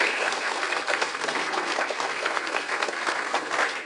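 Crowd applauding steadily: many hands clapping together.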